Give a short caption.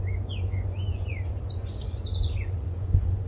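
A distant green-winged saltator singing one phrase of short, slurred whistled notes, answering another saltator.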